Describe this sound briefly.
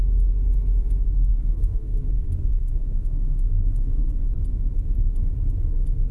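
Car on the move, heard from inside the cabin: a steady low road and engine rumble with a faint wavering engine tone.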